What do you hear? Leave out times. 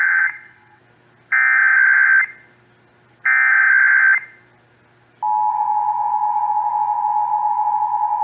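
Emergency Alert System test tones heard through a Sangean portable radio's speaker.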